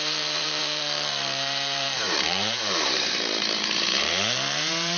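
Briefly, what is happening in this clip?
Two-stroke chainsaw carving into a wooden stump, its engine revving down and back up again and again as the cuts are made.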